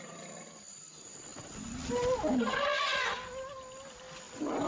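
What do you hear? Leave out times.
African forest elephants calling as they jostle at a salt lick.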